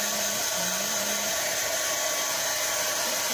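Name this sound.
hair dryer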